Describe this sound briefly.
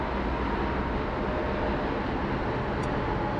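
Airbus A380's Rolls-Royce Trent 900 jet engines rumbling as the airliner slows on the runway after landing.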